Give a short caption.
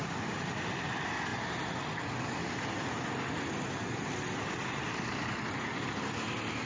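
Steady road traffic noise: motorcycles and other motor vehicles running around the roundabout, a continuous low hum without any single event standing out.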